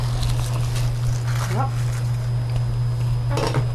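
A man biting into and chewing a paper-wrapped shrimp sandwich, with faint clicks and rustles of food packaging and plastic utensils at the table, over a steady low hum. A brief louder burst comes near the end.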